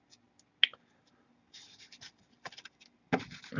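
Trading cards being handled and slid across a stack: faint scrapes and light clicks, with a sharper click about half a second in and a louder scuffle of card on card near the end.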